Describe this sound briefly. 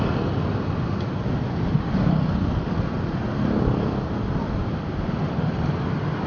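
Steady traffic noise from a jammed street: car and motorbike engines running in slow, stop-and-go traffic.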